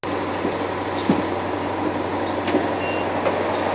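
Cabin noise inside a NovaBus LFS diesel-electric hybrid transit bus: a steady drone from its Cummins ISL9 diesel and Allison hybrid drive, with a low hum. A few short rattles and knocks come through, the loudest just over a second in.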